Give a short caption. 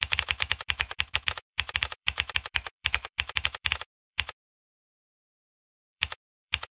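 Typing on a computer keyboard.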